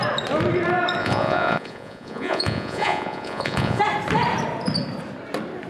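A basketball being dribbled on a hardwood gym floor, with repeated bounces under players' and spectators' voices.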